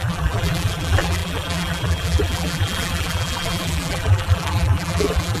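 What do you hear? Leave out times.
Mutton pieces in masala sizzling in a nonstick pan as a wooden slotted spatula stirs them, with a few light knocks and scrapes of the spatula against the pan. The meat is cooking in the water it has released.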